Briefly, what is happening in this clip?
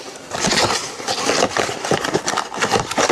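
Small cardboard blind box handled and moved about on a wooden tabletop.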